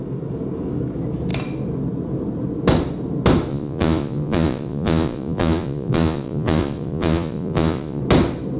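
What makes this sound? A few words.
hammer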